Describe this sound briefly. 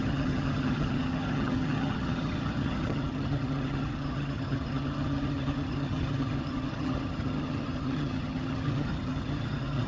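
ATV engine running steadily at low speed, an even hum from the machine carrying the camera.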